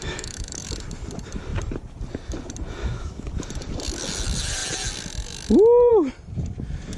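Penn Battle 5000 spinning reel being cranked against a heavy fish, its handle and gears ticking steadily. About six seconds in, a loud, short wordless shout rises and falls in pitch.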